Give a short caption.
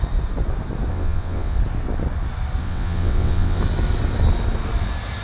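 Align T-Rex 500 electric radio-controlled helicopter in flight: a high motor whine and rotor hum that rise and fall in pitch as it manoeuvres, over wind rumbling on the microphone.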